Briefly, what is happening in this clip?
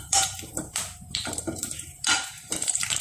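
Spatula scraping and tapping against a ceramic-coated kadai while stirring raisins frying in hot ghee, with a light sizzle.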